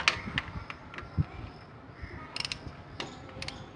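Socket ratchet wrench clicking in short strokes as the bolts of a motorcycle engine's oil filter cap are tightened: scattered single clicks, with a few quick clicks together about two and a half seconds in and again near the end.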